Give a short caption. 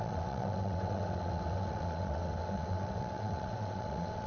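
Steady low background rumble with a faint, steady high tone above it.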